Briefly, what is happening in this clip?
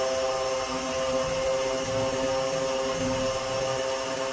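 Electric pressure washer's motor running with a steady, unchanging hum.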